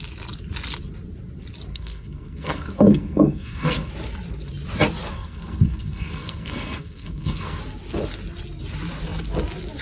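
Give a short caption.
A hand mixing roti dough of flour and grated coconut in a stainless steel pot makes a soft, crunchy rubbing and scraping.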